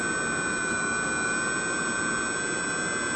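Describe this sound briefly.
Electric motor and propeller of a radio-controlled glider running steadily, heard from a camera on board over a constant rush of air.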